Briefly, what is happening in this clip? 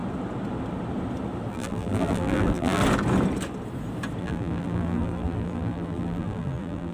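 Car engine and tyre noise heard from inside the cabin while driving, the engine note falling and rising as the car slows and speeds up. A few brief knocks cut through.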